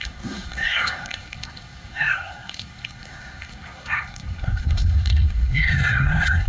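A cat meowing four times in short, bending calls, the last the longest and loudest. It is a stray cat waiting its turn for a lickable cream treat. From about halfway a low rumble joins in.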